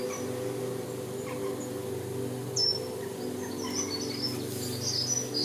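Garden songbirds singing faintly: a sharp falling high note about halfway through, then a quick high warbling phrase near the end. A steady low hum runs underneath.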